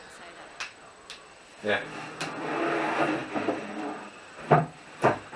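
Three sharp knocks about half a second apart near the end, as a wooden flat-pack desk cabinet is handled and bumped during assembly.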